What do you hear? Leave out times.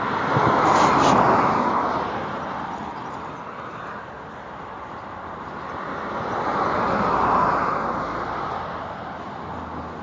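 Road vehicles passing one after another, in four swells of tyre and engine noise that rise and fade.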